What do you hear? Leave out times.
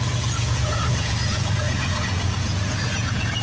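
A GE ES44DC diesel locomotive's V12 engine running as it rolls past, a steady low rumble, giving way to the freight cars rolling by on the rails.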